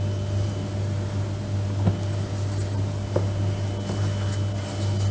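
Steady low hum with two faint light taps, a spoon against the mixing bowl as flour is stirred into soft cocoa cake dough.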